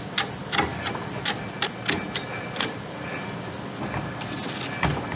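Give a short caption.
A hand fin comb raked through the bent fins of a reach-in freezer's condenser coil.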